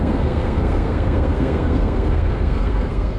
Alexanderplatz - Subway
U-Bahnhof Berlin Alexanderplatz. Aporee Workshop CTM.
Berlin, Germany